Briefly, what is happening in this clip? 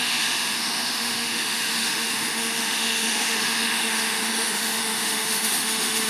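Claas Jaguar 970 self-propelled forage harvester working flat out, chopping maize, with a John Deere tractor and trailer running alongside: a steady, unbroken engine drone with a chopping hiss over it, growing gradually louder as the machines come closer.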